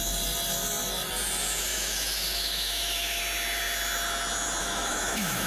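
Electric bench grinder running steadily while a small part is held against its spinning wheel.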